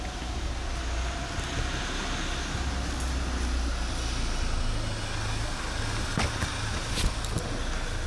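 A steady low rumble with a faint hiss, and two sharp clicks about a second apart near the end.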